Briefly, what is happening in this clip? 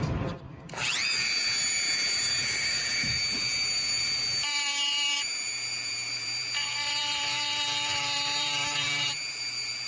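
Rotary tool with a grinding stone spinning at high speed, its steady whine dipping and changing as the stone grinds down the head of a steel blade pin on a pocket knife.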